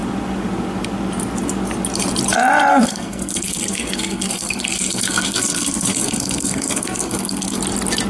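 Melted goat tallow pouring in a stream from a crock pot insert through a mesh strainer in a stainless steel funnel into a jar. The trickling starts about three and a half seconds in. Just before it comes a brief pitched sound that rises and falls, the loudest moment.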